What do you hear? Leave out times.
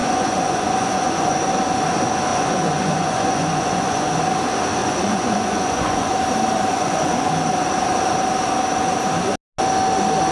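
CNC turn-mill machine cutting under flood coolant: a steady high whine over a constant hiss of coolant spray.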